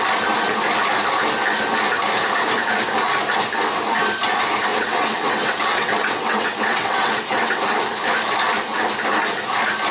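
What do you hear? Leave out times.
Small model steam engine running at a fast, even beat, with the hiss of steam from its exhaust. It is running a little short of steam because the boiler is only just keeping up.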